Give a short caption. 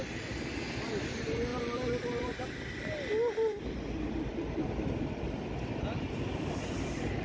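Wind buffeting the microphone in the rain on an airport apron, a steady low rumble with scattered voices of people walking nearby.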